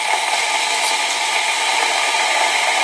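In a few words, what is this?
electric kettle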